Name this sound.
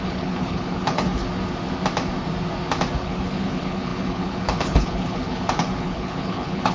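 keyboard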